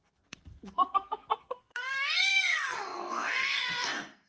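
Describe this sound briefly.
A cat yowling.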